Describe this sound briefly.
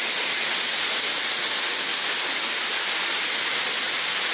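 Tall waterfall pouring onto rocks: a steady, unbroken rush of falling water.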